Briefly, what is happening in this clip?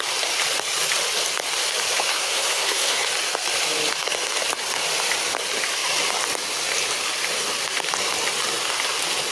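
Steady crackling hiss with many scattered sharp ticks, like rain pattering.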